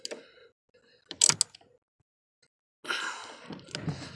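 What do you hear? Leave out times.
A socket wrench tightening a truck's air switch back into its fitting.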